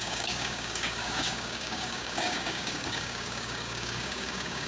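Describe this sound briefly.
Diesel engine of a JCB 3DX backhoe loader running steadily as it digs and loads soil, with sharp knocks now and then.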